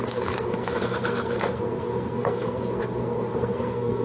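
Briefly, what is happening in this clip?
Knife cutting a block of processed cheese on a plastic cutting board.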